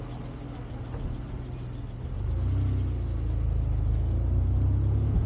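A vehicle on the move: a steady low rumble of engine and road noise with wind on the microphone. It gets louder a little over one and a half seconds in.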